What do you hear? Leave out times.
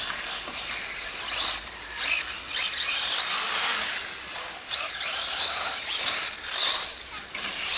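Radio-controlled short-course trucks driving on a dirt track, their motors giving a high whine that rises and falls over and over as they accelerate and slow through the corners.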